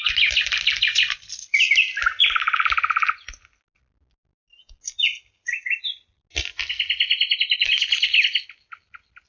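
Bird-like chirping trills in three bursts of one to two seconds each, with a few short chirps between and a sharp click just before the last burst.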